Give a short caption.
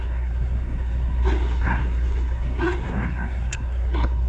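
Steady low rumble of a fishing boat at sea, its engine and wind on the microphone, with scattered short clicks and knocks throughout.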